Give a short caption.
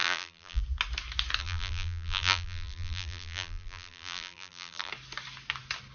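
Paper envelope being worked open at its wax seal: scattered paper crinkling, rustling and small clicks.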